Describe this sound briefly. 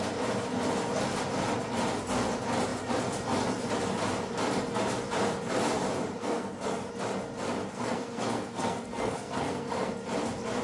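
RIDGID K-50 sectional drain cleaning machine running, its motor humming steadily while the spinning cable rattles and knocks rapidly in the drain as it is fed into a clogged toilet stack.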